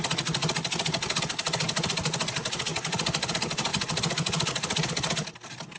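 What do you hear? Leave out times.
Antique treadle sewing machine stitching fast and steadily as a rapid run of needle clicks while sewing embroidery fill stitches.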